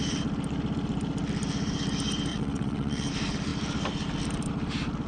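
Motorboat engine running steadily at an even speed, with a high hiss coming and going over it.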